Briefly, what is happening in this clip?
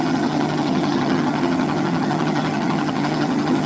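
Light helicopter running on the ground before takeoff, its rotor turning with a steady drone and a thin high whine.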